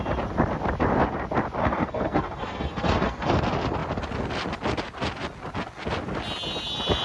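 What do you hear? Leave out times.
Road traffic noise from motorcycles and other vehicles moving along a highway.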